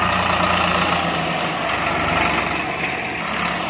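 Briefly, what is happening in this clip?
Swaraj 744 FE tractor's three-cylinder diesel engine running steadily as the tractor drives slowly over the spread crop.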